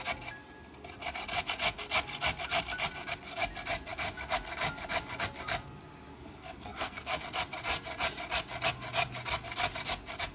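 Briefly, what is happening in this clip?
A carrot being grated on a flat stainless steel hand grater, its tip resting on a wooden cutting board.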